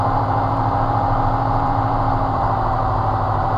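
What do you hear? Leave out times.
Light aircraft's piston engine and propeller running at low taxi power, heard inside the cockpit.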